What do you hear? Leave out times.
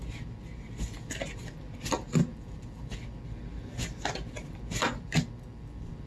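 Tarot deck shuffled and handled by hand: about a dozen short, sharp card snaps and taps, spaced irregularly.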